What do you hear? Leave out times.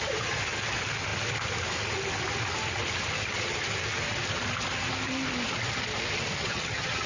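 Park fountain jet spraying water that splashes steadily back down into its basin.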